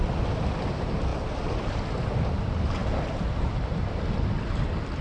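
Wind buffeting the microphone over waves washing and splashing against the jetty's boulders, a steady rumbling rush.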